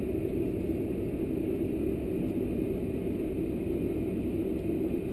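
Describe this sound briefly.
Steady cabin rumble of a Boeing 747-400 taxiing, its General Electric CF6 engines at idle thrust heard through the fuselage from a window seat over the wing.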